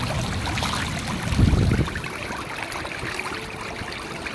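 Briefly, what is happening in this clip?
Water splashing and trickling as a dense school of fish churns and thrashes at the surface, a steady watery wash.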